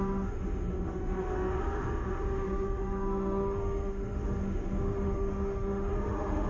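Spec MX-5 race car's four-cylinder engine running at high revs, heard from inside the cabin, its pitch slowly climbing.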